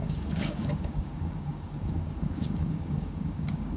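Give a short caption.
Domestic cat purring steadily as it is stroked.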